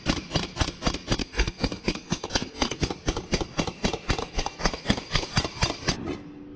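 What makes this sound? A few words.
hammer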